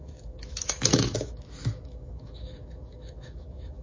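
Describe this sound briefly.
Sticker paper being peeled and handled at a planner page.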